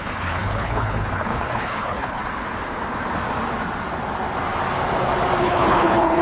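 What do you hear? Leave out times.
Street traffic noise in a repeating loop.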